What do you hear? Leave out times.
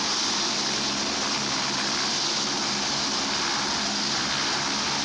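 Helicopter running on the ground after landing, its turbine engine and turning rotor making a loud, steady noise.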